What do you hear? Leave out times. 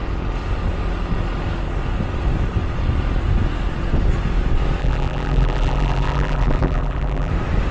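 Motorbike-ride traffic noise: a steady rumble of engines and road, with a couple of louder bumps.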